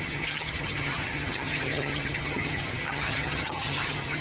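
Steady spray of water washing the outdoor unit of a split air conditioner during its service clean, over a steady low rumble, with a few faint knocks.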